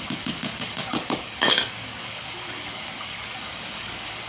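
Small hammer tapping quickly and evenly on the steel end link of a pocket chainsaw chain, about six light metallic taps a second for roughly a second and a half, then one louder ringing clank.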